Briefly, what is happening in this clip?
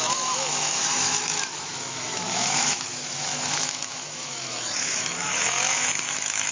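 Demolition derby cars' engines revving and running in the arena, a loud continuous din mixed with crowd voices.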